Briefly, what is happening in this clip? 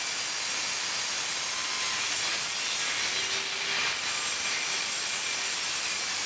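Table saw ripping a Douglas fir board at an angle, a steady blade-through-wood noise with a whine that wavers up and down over it.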